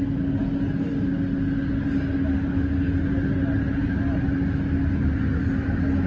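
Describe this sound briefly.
Bombardier Innovia ART 200 metro train running, heard on board.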